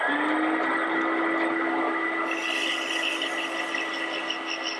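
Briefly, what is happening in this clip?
Wood lathe running.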